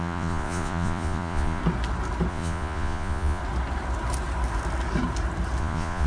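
Claws of five-week-old Airedale Terrier puppies ticking and pattering irregularly on concrete paving, over a steady low rumble.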